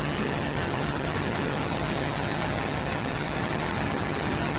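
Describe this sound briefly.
Upper Mesa Falls on Henrys Fork of the Snake River: the steady rush of a large waterfall and the whitewater below it.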